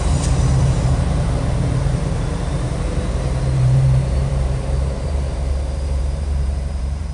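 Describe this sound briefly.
Low, steady diesel engine rumble of a KiHa 40-series railcar, slowly fading away.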